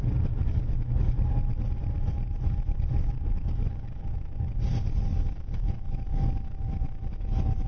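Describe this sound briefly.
Steady low rumble of a moving vehicle's engine.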